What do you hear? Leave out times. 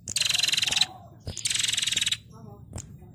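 Female prenjak calling in its chattering 'ngetir' trill.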